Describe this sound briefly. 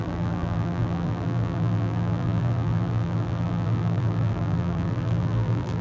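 Lincoln conveyor pizza oven running, its fans and motors giving a steady low hum.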